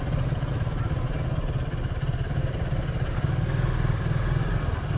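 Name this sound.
motorcycle engine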